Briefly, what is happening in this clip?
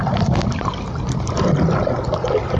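Underwater sound as picked up by a camera below the surface while snorkeling: a muffled low rumble of moving water.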